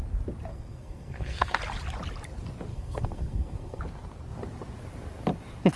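Water splashing beside a fishing kayak as a hooked fish is played at the surface, with a louder splash about one and a half seconds in and a few sharp knocks near the end, over a low steady rumble.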